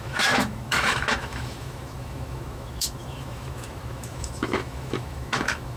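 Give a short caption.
Small snacking and handling sounds at a table: soft rustles and a series of sharp clicks and cracks.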